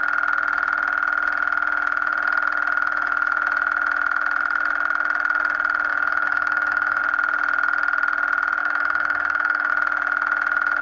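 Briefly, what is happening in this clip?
A steady, high-pitched whine over hiss.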